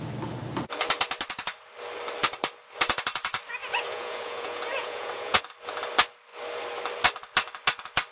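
Rapid runs of sharp metal taps on a socket sitting on a bicycle fork's steerer tube, driving the star nut down inside: quick bursts of strikes with short pauses, stopping about seven and a half seconds in.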